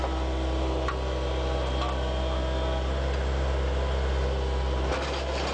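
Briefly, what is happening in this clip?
Small excavator's engine running steadily, heard from inside the cab, as its steel bucket scrapes and breaks out chunks of asphalt pavement, with sharp cracks and scrapes several times.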